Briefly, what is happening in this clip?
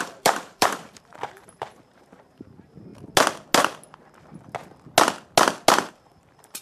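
Semi-automatic pistol firing rapid strings of shots during a timed IDPA stage.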